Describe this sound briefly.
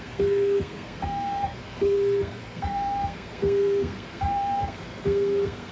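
WinSDR seismograph alert tones.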